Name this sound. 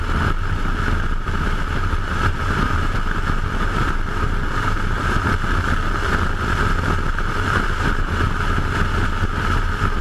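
car engine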